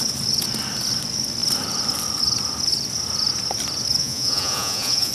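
Insects chirping steadily in a high, finely pulsing note, with faint scattered crackles from burning fatwood and dry twigs.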